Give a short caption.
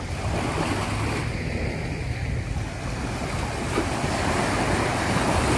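Small sea waves breaking and washing up a sandy beach.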